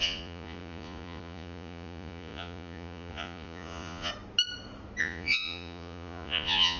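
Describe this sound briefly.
Indian ringneck parakeet making short chirps, clicks and squawks in clusters.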